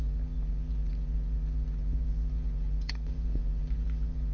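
Steady electrical mains hum in the recording, with a brief click about three seconds in.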